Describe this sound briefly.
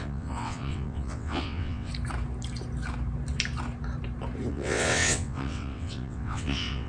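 Two people chewing and biting fresh blackberries and ice popsicles: scattered mouth clicks and bites.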